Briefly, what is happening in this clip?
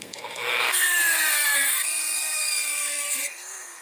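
Handheld rotary tool running against a metal drinking straw.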